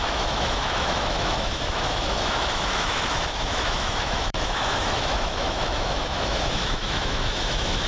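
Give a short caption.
Steady rushing wind buffeting the microphone of a camera carried on a flying Sky Climber aircraft, rising and falling a little in strength.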